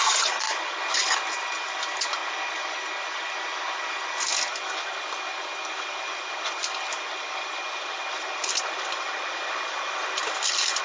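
Soft handling sounds of deep-fried tofu (abura-age) on a wooden cutting board. A brief paper-like rustle comes at the start as the sheets are set down. Then a few scattered short squishy rustles follow as the tofu is cut in half and the pouches are pulled open.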